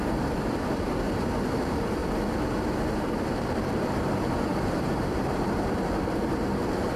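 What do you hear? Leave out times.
Steady road and wind noise heard from inside a car driving on a snow-covered highway in strong wind.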